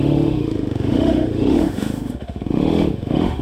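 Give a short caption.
Dirt bike engine running hard on a rough trail, revs rising and falling as the throttle is worked.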